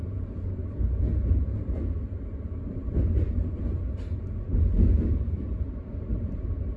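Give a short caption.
Metra commuter train running at speed, heard from inside a passenger car: a steady low rumble of wheels on rails, with scattered clicks as the wheels cross rail joints.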